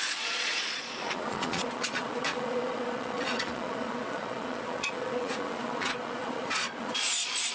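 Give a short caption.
Angle grinder with a cut-off disc cutting through square steel tubing.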